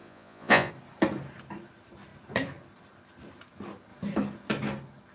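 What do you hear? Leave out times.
Wooden spatula stirring squid adobo in a frying pan: irregular knocks and scrapes of wood against the pan.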